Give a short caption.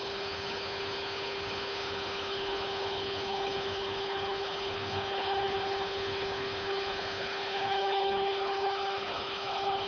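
CNC wood router machining, its spindle giving a steady high whine over the steady hiss of the dust collector and the vacuum hold-down pump, all running together.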